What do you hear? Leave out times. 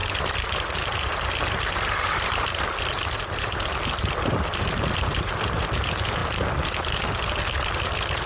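Wind rushing over the microphone and tyre rumble from a bicycle ridden at speed on a concrete road, with frequent small rattles and knocks.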